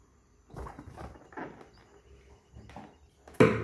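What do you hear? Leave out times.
Hands handling a filled rubber novelty balloon over a plastic bowl.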